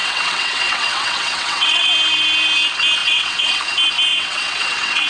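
Steady murmur of a large crowd with a faint continuous high tone. A louder high-pitched whistle-like tone cuts in about one and a half seconds in as one long blast, followed by five or six short blasts.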